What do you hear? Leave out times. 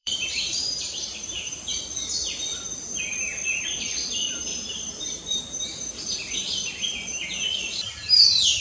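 Oriental magpie-robin singing a long run of varied, whistled phrases, with a steady high insect trill behind it.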